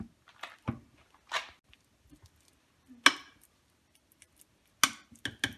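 A spoon scraping and tapping against a glass baking dish as mashed sweet plantain is pressed and spread into a thin layer. The scrapes and taps come irregularly, with the loudest a little under three and a half seconds in and a quick run of them near the end.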